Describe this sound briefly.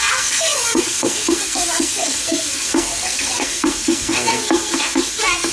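Sausage meat sizzling as it fries in a pot, a steady hiss.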